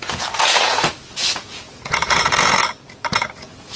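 Handling noise from a camera being moved and set in place: rubbing and scraping close to the microphone with a few sharp knocks, the longest and loudest rubbing about two seconds in.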